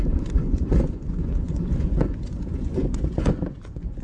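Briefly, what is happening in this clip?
Box truck on the move, heard from inside the cab: a steady low engine and road rumble with frequent rattles and knocks.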